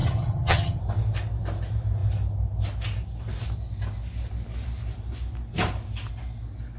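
A steady low hum, with scattered light clicks and knocks over it; the sharpest knock comes about six seconds in.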